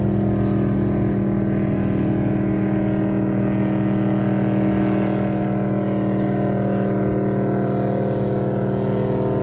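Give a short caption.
Airboat engine idling, a constant drone that holds steady.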